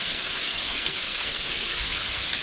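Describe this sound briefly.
Steady rushing and trickling of a small stream of water running among rocks.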